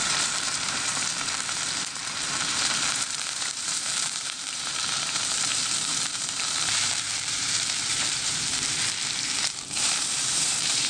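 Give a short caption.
Beef tenderloin steak sizzling in a hot stainless frying pan.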